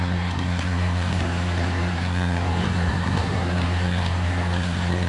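Cessna 150's engine and propeller droning steadily, heard inside the small cockpit: a constant low hum with a rushing noise over it.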